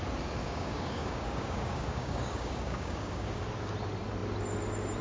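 Steady low outdoor rumble with two brief, very high-pitched bird chirps, one about halfway through and one near the end. A steady low hum joins a little past three and a half seconds in.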